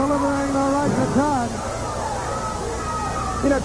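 A voice with long, drawn-out and wavering sounds: one held pitch for about a second near the start, then shorter rising-and-falling ones.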